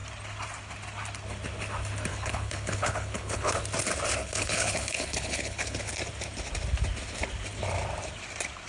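Hoofbeats of an American Paint Horse mare moving at a brisk gait over soft arena dirt, growing louder through the middle as she passes close by and fading toward the end. A steady low hum runs underneath.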